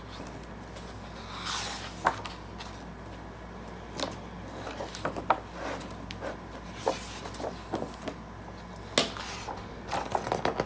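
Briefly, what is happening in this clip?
Thick paper pages of an oversized hardcover book being turned by hand: soft swishes of paper sliding and flapping over, with light taps and rustles.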